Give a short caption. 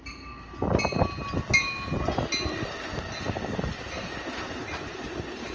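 Amtrak Pacific Surfliner passenger train of bilevel cars passing close by: a steady rumble with frequent sharp clicks of steel wheels over rail joints and a few tones gliding slowly down.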